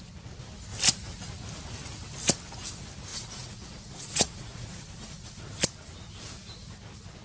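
A cleaver chopping leafy green stems on a round wooden chopping block: four sharp chops spaced about one and a half seconds apart, with a few lighter taps in between.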